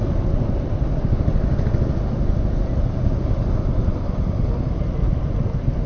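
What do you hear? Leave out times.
Yamaha R15M motorcycle on the move, heard mostly as a steady wind rumble over the GoPro microphone.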